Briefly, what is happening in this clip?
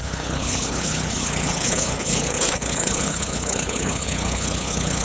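Pressure washer's engine running steadily under load, with the hiss of water jets from a wheeled undercarriage-cleaner wand spraying beneath a car.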